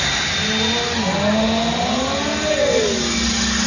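Radio-controlled scale Black Hawk helicopter flying low past: a steady high-pitched motor whine over the beat of its rotor, with the pitch sliding up and down as it passes.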